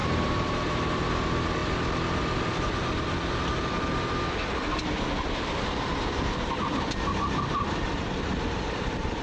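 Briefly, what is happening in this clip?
Onboard sound of a SODI GT5R rental kart's 270 cc, 9 hp four-stroke engine running hard at racing speed.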